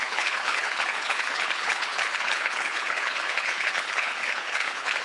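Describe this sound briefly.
Audience applauding: dense, steady clapping from a crowd that breaks out suddenly.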